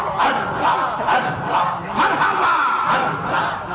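Jalali zikr: many men chanting together forcefully in a loud, dense mass of voices, led through microphones.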